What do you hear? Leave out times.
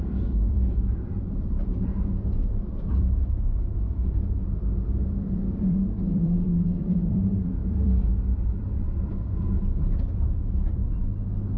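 Diesel engine and hydraulics of a John Deere log loader running steadily under load, heard from inside the operator's cab, with a few light knocks as the grapple handles logs.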